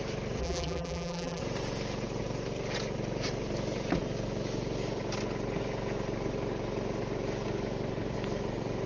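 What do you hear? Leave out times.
Vehicle engine running steadily at a low hum.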